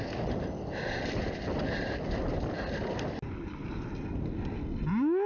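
Wind rushing over a helmet camera's microphone, with the tyres of a mountain bike rolling fast over a dirt downhill trail. Near the end a rider lets out a short whoop that rises and then falls in pitch.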